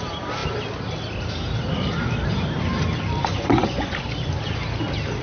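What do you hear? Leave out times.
Small birds chirping over a steady low outdoor background.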